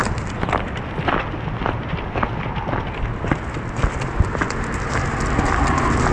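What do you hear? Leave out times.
Footsteps and a pack donkey's hooves on a gravel track, an irregular run of steps and stone clicks.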